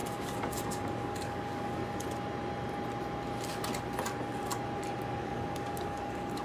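A few faint, light clicks and scrapes of a laptop hard drive and its metal bracket being handled and fitted, over a steady background hiss with a thin, steady whine.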